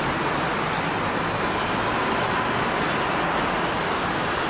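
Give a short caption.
Steady road traffic noise, an even rumble with no single vehicle or train standing out.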